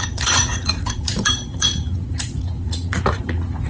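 A run of sharp clinks and clicks against a glass bowl while ground meat is scooped from it into a hard corn taco shell, the loudest about half a second in.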